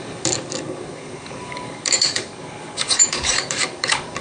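Metal quick connector of a robot-arm gripper clicking and clacking as the gripper is seated on the arm's wrist flange and twisted into place: one sharp click about half a second in, a quick cluster of clicks around two seconds, then a run of clicks and rattles near the end.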